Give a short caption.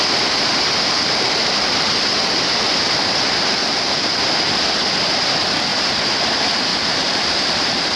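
Whitewater river rapids rushing, a loud steady roar of turbulent water with no let-up.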